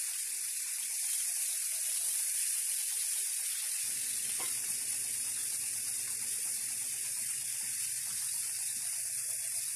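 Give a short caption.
Crab curry sizzling steadily in a frying pan as a loud, even hiss.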